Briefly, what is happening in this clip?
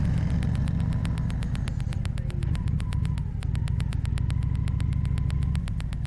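Honda Shadow 750 Aero's V-twin engine running at low revs with an even, rapid pulsing beat.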